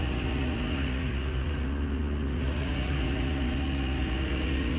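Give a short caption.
Small petrol engines running together: a handheld Stihl two-stroke tool, most likely a hedge trimmer, worked at the shrubs, over a mower engine running on the lawn.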